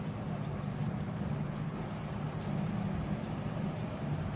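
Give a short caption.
A steady low hum over a constant rushing noise, like a running motor, with a few faint short ticks scattered through it.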